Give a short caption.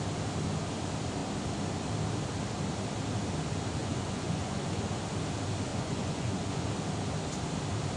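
Steady rushing cabin noise of an Airbus airliner in flight: engine and airflow noise heard from inside the passenger cabin, deepest in the low end and even throughout.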